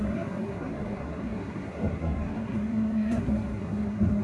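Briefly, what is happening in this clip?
AC traction motors of an electric train whining steadily over the rumble of the ride, heard from inside the passenger saloon.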